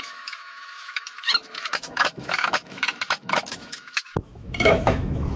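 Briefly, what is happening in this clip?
Pneumatic brad nailer firing a rapid series of sharp shots, nailing baseboard trim to a plywood cabinet base.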